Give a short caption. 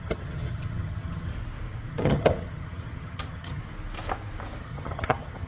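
Hands working the plastic oil filler cap on the engine's valve cover, with a rag wiped around it: a few light clicks and knocks.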